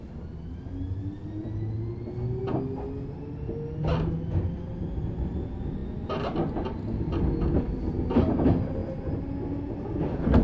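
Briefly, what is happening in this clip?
Running sound inside a Kintetsu 6600 series field-chopper-controlled electric train as it picks up speed.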